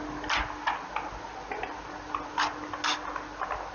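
Scissors snipping a thin plastic transparency sheet: a few faint, sharp clicks at uneven intervals, the clearest about three quarters of half a second in and around two and a half seconds in.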